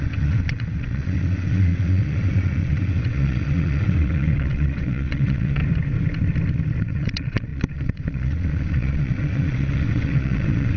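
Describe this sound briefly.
ATV engine running steadily under way on a rough dirt trail, with scattered short clicks and knocks over it.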